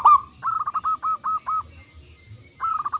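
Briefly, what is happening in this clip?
Zebra dove (perkutut) calling.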